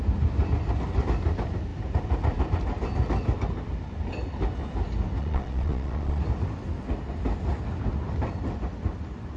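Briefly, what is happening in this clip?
Hiroshima Electric Railway low-floor articulated tram passing close by, its wheels clattering over the rails and crossing work with a quick run of clicks over a low rumble.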